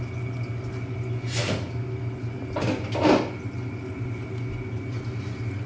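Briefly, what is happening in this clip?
Steady low hum of reef aquarium equipment with a faint thin whine above it, broken by five or so brief swishing sounds.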